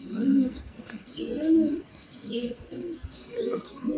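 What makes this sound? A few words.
pigeon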